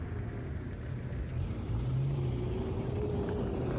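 A vehicle engine running over a steady rushing noise; its pitch rises a little about two seconds in and then holds.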